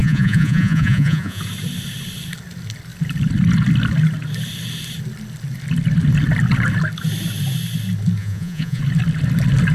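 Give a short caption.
Scuba diver breathing through a regulator underwater: a short hiss on each inhale.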